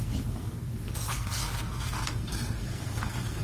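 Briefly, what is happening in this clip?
Paintbrush stroking acrylic paint onto a stretched canvas: faint brushing swishes at irregular intervals.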